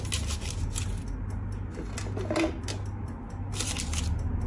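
Kitchen clatter: utensils and dishes clicking and scraping irregularly, with one sharp knock about two and a half seconds in, over a steady low hum.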